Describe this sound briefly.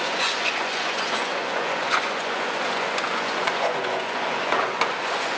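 Tracked excavators working a pile of demolition rubble: a steady dense clatter and scraping of broken concrete and masonry under the buckets, with scattered sharper knocks.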